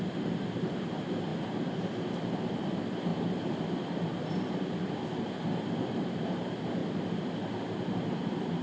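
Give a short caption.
Steady background room noise, an even low hum with no speech.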